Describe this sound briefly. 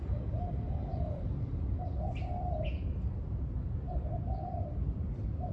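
Spotted dove cooing.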